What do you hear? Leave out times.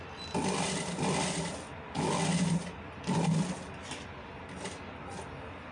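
Sewing machine stitching in three short runs, the last the shortest and loudest, with a few light clicks between them.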